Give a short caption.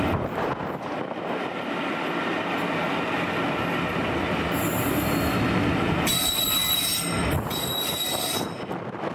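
Locomotive-hauled passenger coaches running past close by at speed: a steady loud rush of wheels on rail.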